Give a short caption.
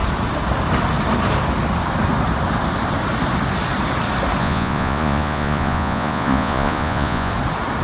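Steady hum of road traffic on the Golden Gate Bridge and its approach.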